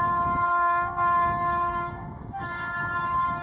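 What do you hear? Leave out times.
WAP-7 electric locomotive's horn sounding long, insistent blasts as the train approaches.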